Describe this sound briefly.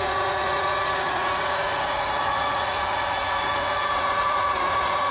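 RYOBI 40V HP brushless cordless chainsaw's electric motor running steadily with a high whine, its chain cutting through a tree trunk.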